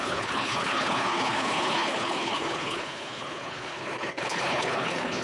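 Steady road traffic noise, swelling about one and a half seconds in as a vehicle passes, with a few faint clicks near the end.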